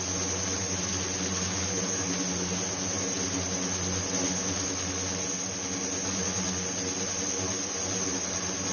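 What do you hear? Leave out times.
Ultrasonic tank running.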